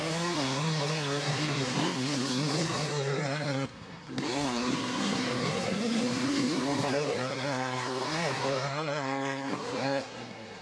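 Several 250 cc two-stroke motocross bikes revving hard through a corner, their engine pitch rising and falling with the throttle and gear changes. The sound briefly drops about three and a half seconds in, then fades near the end as the bikes pass.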